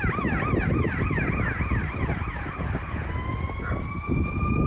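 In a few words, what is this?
siren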